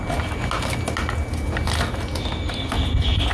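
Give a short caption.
Irregular light clicks and rustling of plastic connectors and wires being handled as a scooter's old wiring harness is pulled out.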